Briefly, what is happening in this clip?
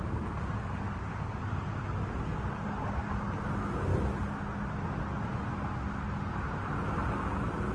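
A 2018 Subaru Outback's engine running at low speed as the car rolls down a gravel slope, with its tyres crunching on the gravel.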